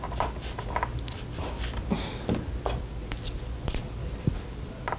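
Small clicks and scrapes of a small screwdriver working tiny screws in a MacBook Pro's aluminium case, and of its thin aluminium memory cover being handled, with one sharper metallic click just before four seconds in.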